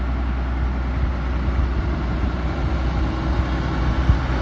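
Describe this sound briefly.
Case 970 tractor's engine idling steadily.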